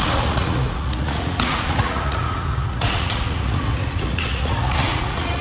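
Badminton rackets hitting a shuttlecock during a doubles rally, sharp hits about every second and a half, over a steady low hum and the background noise of a busy badminton hall.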